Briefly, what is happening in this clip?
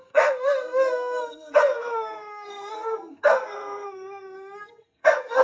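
Wolfhound puppy howling over and over: long, wavering, pitched howls in runs of several.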